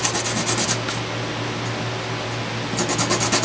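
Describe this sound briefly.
Small wooden gear rubbed back and forth on a sheet of sandpaper to smooth off the tab remnants left from punching it out. Two spells of quick rasping strokes.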